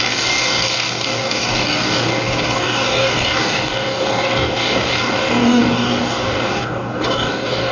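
Half-inch negative rake scraper cutting a spinning wooden dish on a Robust wood lathe: a steady hissing, scraping shave over the lathe motor's hum, a light finishing cut that throws off long shavings. The cut lifts off briefly about six and a half seconds in, then resumes and stops near the end.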